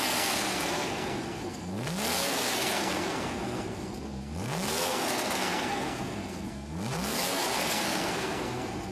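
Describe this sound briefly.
Porsche 981 Boxster S flat-six with an Armytrix aftermarket exhaust being revved over and over.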